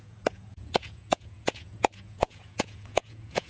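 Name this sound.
mortar and pestle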